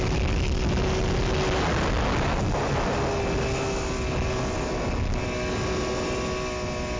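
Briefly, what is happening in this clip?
A 1971 GW Invader mini speedboat's engine running at speed, with a broad rush of wind and water.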